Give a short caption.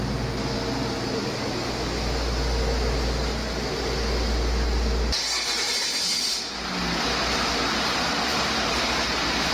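2003 International DT466E inline-six turbodiesel running steadily on an engine test stand, a healthy used engine that runs excellent.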